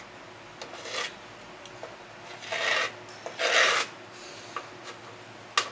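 Grout paste being stirred and scraped in a small plastic cup: a few short scratchy strokes against the cup, the loudest about two and a half and three and a half seconds in, with small clicks near the end.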